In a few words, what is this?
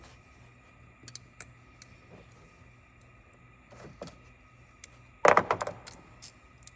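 ratchet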